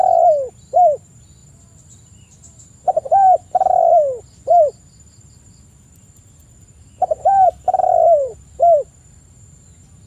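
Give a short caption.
Spotted dove cooing: a phrase of three or four falling coos.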